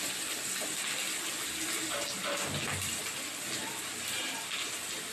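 Sliced onions sizzling in oil in a steel kadhai as they are fried to brown, with a steady hiss. A silicone spatula scrapes and knocks against the pan a few times as they are stirred.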